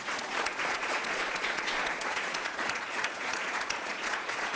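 Congregation applauding: many people clapping together, steady and sustained.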